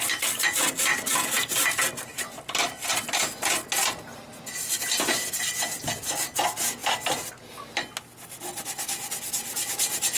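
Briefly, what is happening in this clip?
A firm-bristle poly brush scrubs the wet heat exchanger of an IBC SL28-160 condensing propane boiler in quick back-and-forth strokes, with short pauses between spells. The brush is loosening flue-side deposits so they rinse down into the condensate trap.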